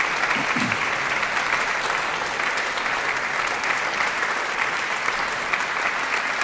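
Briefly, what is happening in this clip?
Audience applauding steadily.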